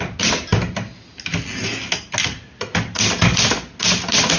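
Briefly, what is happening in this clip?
Litton Royal 203 manual portable typewriter being typed on: quick runs of key strikes.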